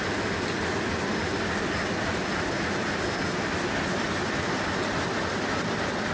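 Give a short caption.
2001 Heidelberg Speedmaster SM74 five-colour sheetfed offset press running, a steady dense rapid rattle of its printing units and sheet feeder.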